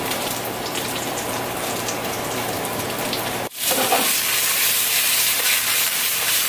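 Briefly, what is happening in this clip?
Breaded chicken pieces sizzling in a nonstick frying pan.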